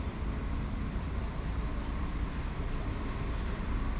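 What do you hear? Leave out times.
Town street ambience: a steady low rumble of road traffic, with cars running along the street.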